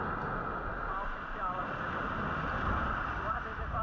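Sea surf breaking and washing up a sand beach in a steady, loud rush. Faint voices of people in the water come through it.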